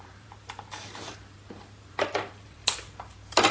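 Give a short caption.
Hands handling a coiled plastic cable and cable ties against a metal seat base: a string of brief rubs and clicks.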